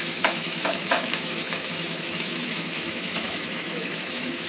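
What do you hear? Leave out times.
Tilapia fish fingers sizzling steadily in shallow oil on a flat tawa.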